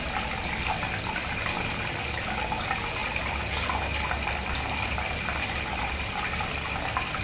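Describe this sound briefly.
Small tabletop waterfall fountain running: water falls steadily from a spout into a little basin and splashes and trickles into the pot below.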